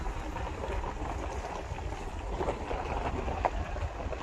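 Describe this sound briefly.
A car driving slowly, heard as a steady low road rumble with tyre and wind noise.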